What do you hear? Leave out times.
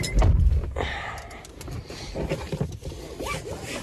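Honda Pilot driving, heard from inside the cabin.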